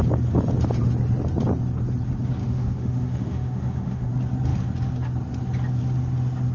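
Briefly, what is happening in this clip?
Engine and road noise of a moving car heard from inside the cabin: a steady low hum.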